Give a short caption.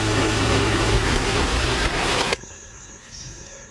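Motorboat's outboard engine running steadily at speed.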